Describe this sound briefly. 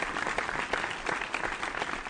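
Applause: many hands clapping in a dense, continuous patter.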